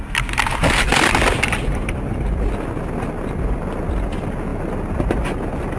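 Car crash: a burst of crunching, breaking impacts about half a second in, lasting about a second and a half, over steady road noise, with a couple of sharp knocks later on.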